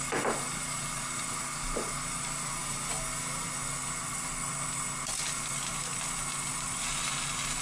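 Light clicks and taps of a bottle and utensils being handled at a frying pan while sauce ingredients are added: one knock about two seconds in, then a cluster of small clicks a little past halfway, over a steady low hum.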